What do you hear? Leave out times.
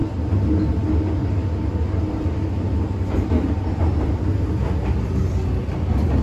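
Cabin noise of a Hong Kong MTR M-train metro car running on the line: a steady low rumble from wheels and track, with a motor hum and a few short clicks.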